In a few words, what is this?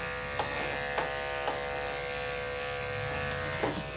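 hair clipper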